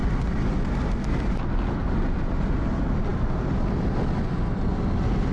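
Steady road noise inside a moving car's cabin: tyres on asphalt and the engine running, loudest in the low end, with no change through the stretch.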